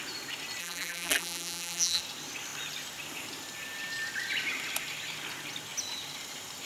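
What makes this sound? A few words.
birds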